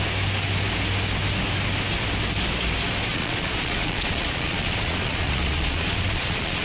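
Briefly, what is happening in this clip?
Rain falling steadily: an even hiss with a few sharper drop ticks, over a low steady hum.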